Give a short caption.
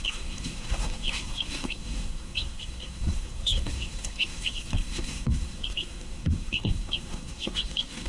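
A brood of baby chicks peeping: many short, high peeps coming singly and in quick clusters, over a soft rustle of the chicks moving.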